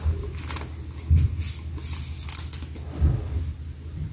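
A trading card slid into a clear plastic penny sleeve: faint plastic rustling with a few soft taps and one brief crisp scrape.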